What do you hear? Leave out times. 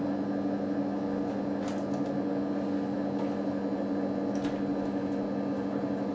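Steady electrical hum and fan noise from running computer equipment, a low two-note hum over an even rushing noise, with a few faint clicks.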